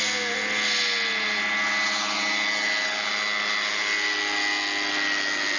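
DAR Solo ultralight's engine and propeller running at full power through take-off and a low pass overhead, a loud steady drone whose pitch sinks slightly in the second half as it goes by.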